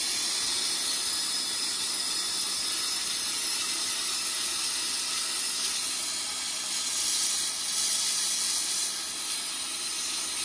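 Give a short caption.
Kärcher pressure washer's high-pressure water jet firing through a wet-sandblasting nozzle against an alloy wheel rim.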